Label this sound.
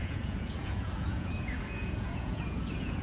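bird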